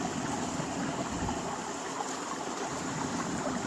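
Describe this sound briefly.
Steady rushing background noise with a faint low hum.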